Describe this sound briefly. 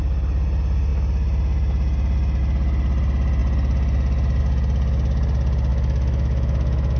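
Atlas Copco ACR100 trailer-mounted portable air compressor with its engine running steadily at idle.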